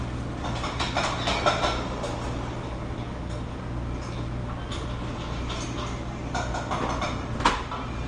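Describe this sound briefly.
Commercial kitchen at work.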